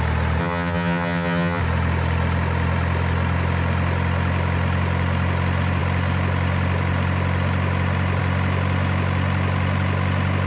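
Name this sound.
truck engine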